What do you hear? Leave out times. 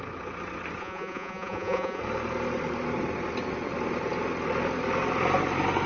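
JCB 3DX backhoe loader's diesel engine running under working load. It revs up and falls back several times as the loader bucket pushes and lifts soil.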